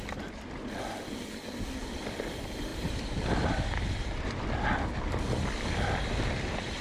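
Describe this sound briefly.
Wind noise on an action camera's microphone over the rumble of mountain bike tyres rolling on dirt singletrack, with small knocks and rattles from the bike.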